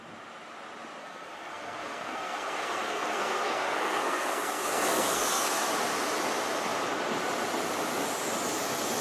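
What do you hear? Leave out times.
First Great Western High Speed Train (Class 43 diesel power car and Mk3 coaches) running into a station platform.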